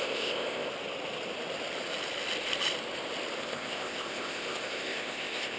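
Mountain stream rushing over rocks in a small cascade, heard close up as a steady wash of water.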